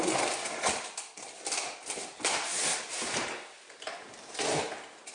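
A small knife slitting packing tape along a cardboard box, with the scratch and rustle of tape and cardboard in a series of irregular strokes.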